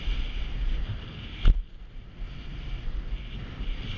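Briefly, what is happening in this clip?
Wind buffeting a body-mounted camera's microphone at speed, over the steady scrape of edges sliding on packed snow.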